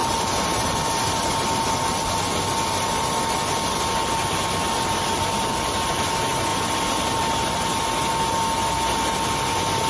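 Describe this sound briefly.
Helicopter turbine engine running at ground idle: a steady high whine over a constant rushing noise.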